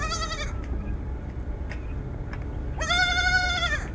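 Goats bleating: one short bleat right at the start and a longer, loud bleat about three seconds in, over a faint low background rumble.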